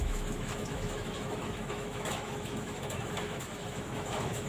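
Onboard sound of a pole-and-line skipjack tuna boat: the engine running steadily under rushing water and spray, with scattered brief knocks and clatters as fish are poled aboard.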